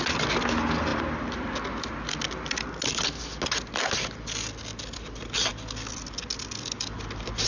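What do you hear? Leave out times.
Small blue-handled scissors snipping through thin printed card, cutting out toy plane parts in a long, irregular run of short cuts.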